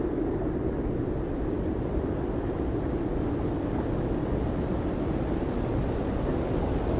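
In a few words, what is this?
noise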